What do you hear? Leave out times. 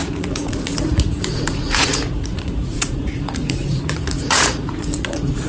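A clear plastic bag crinkling as hands handle a doll inside it and pull her out.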